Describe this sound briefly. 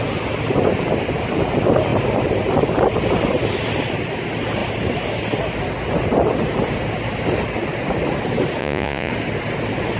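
Wind buffeting the microphone and water rushing past a moving river tour boat, over the steady low hum of the boat's engine.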